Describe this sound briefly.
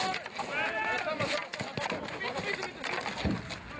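Wooden street hockey sticks clacking against a plastic ball and the asphalt in repeated sharp knocks, with players shouting during play.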